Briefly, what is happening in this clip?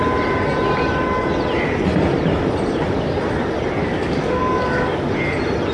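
Birds chirping over steady open-air noise while a WAP-5 electric locomotive approaches in the distance.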